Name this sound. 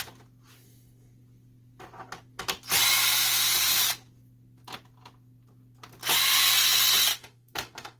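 cordless drill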